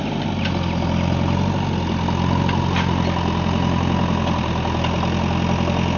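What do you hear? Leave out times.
JCB 3DX backhoe loader's diesel engine running steadily while the backhoe arm works through brush.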